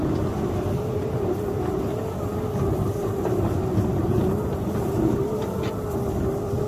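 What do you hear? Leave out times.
Miniature ride-on locomotive running steadily under load while its front plow pushes through heavy, wet snow. The drive gives a continuous drone whose pitch keeps wavering up and down as the load changes, mixed with the rush and scrape of the snow against the plow.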